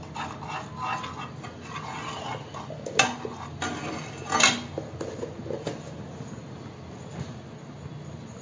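Steel spoon scraping and clinking against a nonstick frying pan as it works ghee into oil, with two sharper clinks about three and four seconds in.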